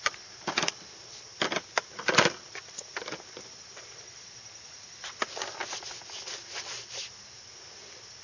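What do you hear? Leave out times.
Irregular clicks and clatter of toddlers' painting tools and plastic paint dishes knocking against a plastic table and a wooden easel.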